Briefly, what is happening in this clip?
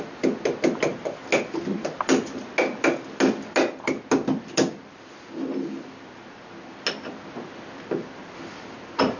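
Sharp metal-on-metal knocks and clinks as machined steel pipe sleeves and bearing collars of a drive shaft extension are handled and fitted together.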